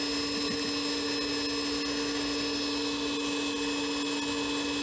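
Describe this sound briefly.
Homemade vacuum cleaner built from a hair dryer, running steadily with a motor whine over a rush of air.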